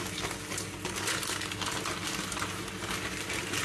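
Baking-paper strips crinkling as they are handled over a small pan of hot oil, with the oil crackling irregularly around frying choux-pastry rings. The crackles come thickest about a second in.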